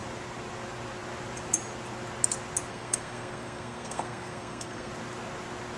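A handful of light, sharp clicks and taps as fingers handle a motorcycle cheese wedge cover and its small bolts against the engine, a quick cluster a little over two seconds in, over a steady background hum.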